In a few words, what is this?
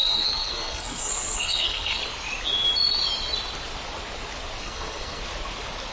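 birdsong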